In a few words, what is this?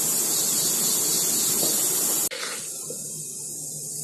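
cooking pot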